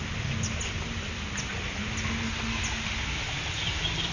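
Small birds chirping: a series of short, high chirps that fall in pitch, most of them in the first three seconds, over a steady low outdoor rumble.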